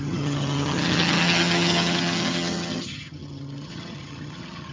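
Sand car engine running at high revs, its pitch climbing slowly as it accelerates across the sand, then dropping off throttle about three seconds in to a lower, quieter run.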